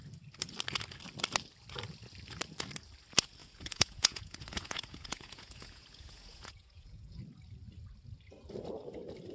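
Water splashing and dripping with many sharp wet clicks, as a hooked baam (Indian spiny eel) is swung out of the water and wriggles on the line. The clicks stop about six and a half seconds in.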